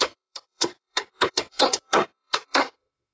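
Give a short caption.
Magnetic balls clicking sharply as slabs of them are snapped onto a wall of magnetic balls.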